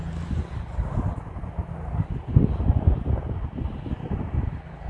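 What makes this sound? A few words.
footsteps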